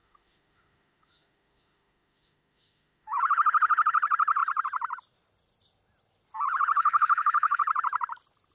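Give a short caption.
Ostrich calling over and over.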